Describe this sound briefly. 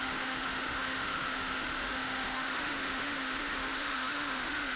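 Radio-controlled Jersey skiff's motor running steadily at speed, heard up close from on board, with a steady hum that wavers slightly in pitch now and then, over water hissing along the hull.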